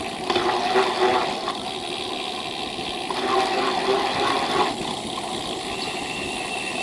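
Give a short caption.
Riding a Brompton folding bicycle: wind and road noise.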